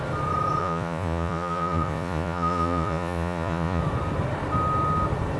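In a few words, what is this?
backup alarm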